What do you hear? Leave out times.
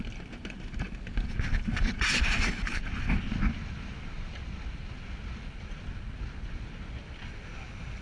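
Wind and water noise aboard a sailing yacht under way in rough seas: sea rushing along the hull and wind buffeting the microphone.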